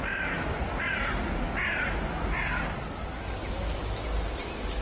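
A crow cawing four times, harsh calls a little under a second apart. Near the end comes a single short thump.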